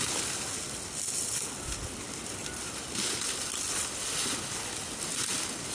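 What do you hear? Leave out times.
Dry wheat stalks rustling and crackling in several short, crisp swishes at irregular intervals as the wheat is harvested by hand.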